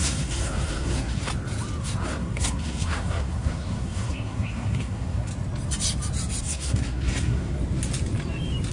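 Rustling and scraping of leafy branches and wood, with scattered sharp clicks and snaps and a brief cluster of louder ones about five and a half seconds in; faint short bird chirps now and then.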